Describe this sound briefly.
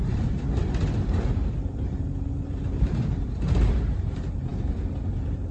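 Inside a single-deck Stagecoach London Alexander Dennis Enviro200 bus on the move: a steady engine and road drone, with a whining tone that steps and shifts in pitch as the bus changes speed.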